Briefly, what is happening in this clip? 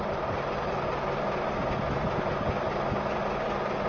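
Mobile crane's heavy diesel engine running steadily at an even speed, with a few scattered low knocks.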